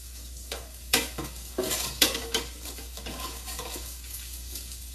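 Metal tongs clicking and scraping against a Cosori air fryer's basket, with several sharp clacks between about one and two and a half seconds in, the loudest just after two seconds. Oil sizzles steadily in a frying pan underneath.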